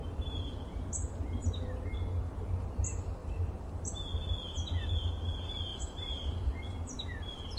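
Birds chirping over a faint low rumble of background noise: short high notes, several a second, some sweeping downward, with a longer run of trilling notes in the middle.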